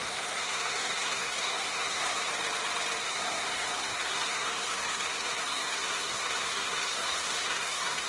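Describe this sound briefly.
Engine of a 1997 Freightliner E-One ambulance/quick-attack truck idling steadily at an even pitch.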